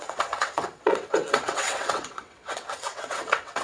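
Packaging being handled: irregular rustling and light clicks as accessories are taken out of a small cardboard phone-accessory box.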